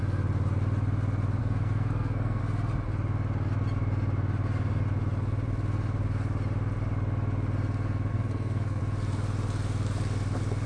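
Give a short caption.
Engine of a small off-road vehicle running steadily while driving over harvested corn stubble, with crunching and crackling of dry stalks under the wheels.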